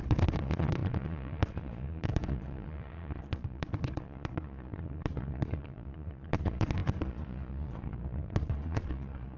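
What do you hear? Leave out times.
Large fireworks display: shells bursting in quick succession, deep booms mixed with sharp bangs and crackling.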